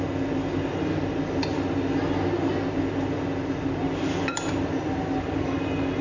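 A metal spoon clinks a few times against a glass baking dish while spreading a chicken topping over pizza dough, over a steady low background hum.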